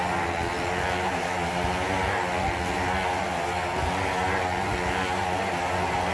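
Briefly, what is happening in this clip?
Several motorcycle engines running hard and steadily as the riders circle the vertical wall of a wooden wall-of-death drum, their pitch wavering slightly as the revs rise and fall.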